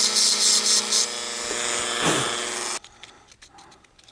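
Dremel rotary tool running at a steady high pitch, with a grinding hiss that comes and goes in the first second; it cuts off suddenly about three seconds in.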